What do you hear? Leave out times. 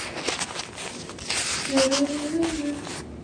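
Clothing and camera-handling rustle as the person moves close to the phone.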